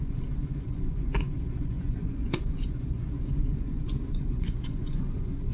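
A handful of faint, sharp metallic clicks from needle-nose pliers working a steel trundle wire into a brass lantern pinion of a clock wheel, the sharpest about halfway through, over faint steady room noise.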